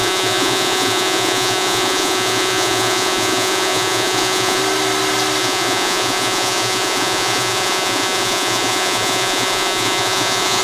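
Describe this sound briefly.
Trim router spindle on a LowRider CNC running steadily at speed while the machine cuts, a constant motor whine made of several fixed tones with no change in pitch or level.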